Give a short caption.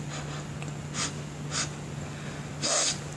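Close sniffing as a girl smells a bath bomb held to her nose.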